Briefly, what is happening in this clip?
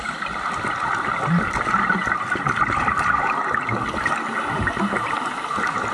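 Muffled underwater noise recorded on a scuba dive.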